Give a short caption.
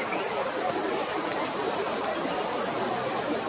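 Steady high-pitched drone of insects in the forest, with a few faint bird chirps.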